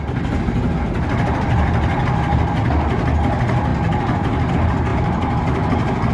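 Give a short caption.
Antique Avery steel-wheeled tractor's engine running steadily.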